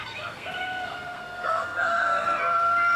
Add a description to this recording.
Dawn (rooster) chorus on the riverbank. To the right are sounds from this side of the river and to the left you can hear animals (including donkeys) from the other side of the river. Occasionally to the right you can also hear the footsteps and rustling of a stray dog curious about the recording process. (Recorded w/ Audio-Technica BP4025 on SD 633)